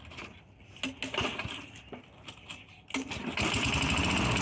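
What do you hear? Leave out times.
Craftsman push mower's 4.5 hp Tecumseh engine being pull-started: a few short sputtering pulls on the recoil starter.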